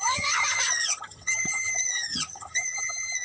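A wet rabbit screaming in distress while being bathed: three long, very high-pitched cries, each nearly a second long and falling in pitch at its end, with a sharp click just before the last one ends.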